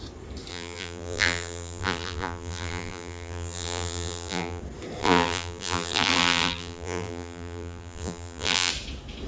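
Plastic clicks and rustles from handling a dishwasher's main control board in its plastic housing and unplugging its wiring harness connectors. Two sharp plastic knocks about a second apart past the middle, the second the loudest, and a smaller one near the end.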